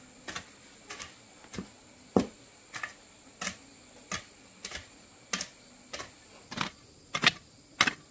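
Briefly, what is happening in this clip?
Steady rhythmic knocking.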